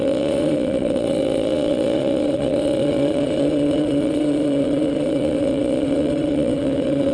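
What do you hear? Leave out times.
Sport quad's engine heard from the rider's seat.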